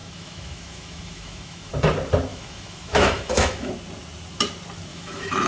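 A handful of short, sharp metal knocks and clinks as a pressure cooker pot and its lid are handled on a gas stove.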